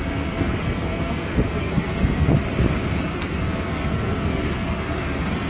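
Steady low rumble and hiss aboard a cruise ship, with a faint steady hum and a few soft low thumps.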